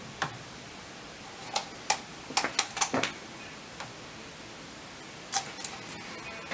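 Scattered light clicks and taps of a paintbrush knocking against a plastic cup of paint, with a quick run of taps about two and a half seconds in.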